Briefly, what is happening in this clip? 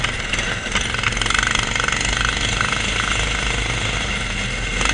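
Subaru EX17 single-cylinder go-kart engine running under throttle as the kart is driven.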